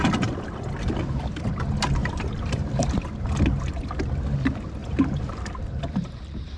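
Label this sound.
kayak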